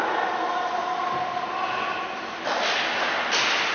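Ice hockey play in an indoor rink heard from behind the boards: a held tone carries through the first half, then two short, sharp scraping bursts come near the end.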